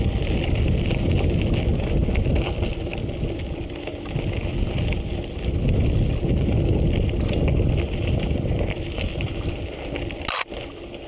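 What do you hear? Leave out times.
Giant Boulder 0 29er mountain bike riding over a rough dirt singletrack: continuous tyre rumble and frame rattle that rises and falls with the terrain, with wind on the microphone.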